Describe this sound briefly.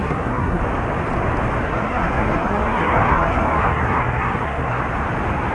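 Steady rushing of wind and road traffic heard from a moving bicycle, with no single event standing out.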